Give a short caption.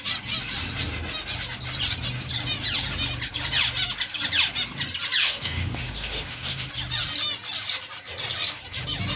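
A colony of small finches, zebra finches among them, calling all together: a dense, continuous chatter of many short high chirps overlapping.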